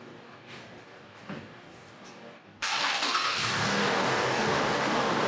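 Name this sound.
car engine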